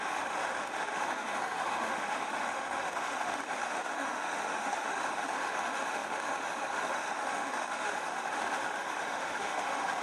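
Large handheld gas torch burning with a steady hiss, its flame held on a ring's solder join to heat it to near the solder's melting point so the join can be pulled open.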